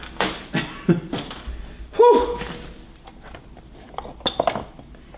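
Clinks and knocks of the hive lifter's metal frame and clamp bars being handled. There is a louder, briefly ringing clang about two and a half seconds in, and a quick run of clicks near the end.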